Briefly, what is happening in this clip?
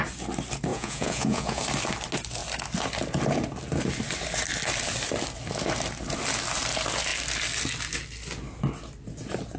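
Clear plastic shrink wrap being torn and peeled off a phone box by hand, breaking the seal.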